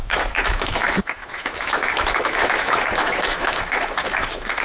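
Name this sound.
applause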